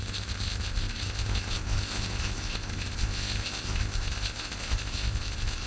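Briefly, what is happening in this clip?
Radio-controlled model aircraft motor running with a steady whine, over heavy wind rumble on the microphone.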